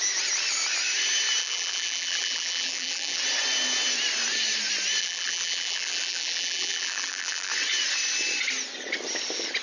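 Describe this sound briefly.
Electric drill with a paddle mixer running in a tub of cement-based tile adhesive, mixing it with water.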